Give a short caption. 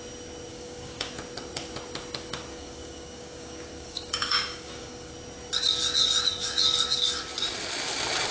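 Water in an enamelled cast-iron pot hissing and bubbling as it heats, with dumplings dropped in by hand.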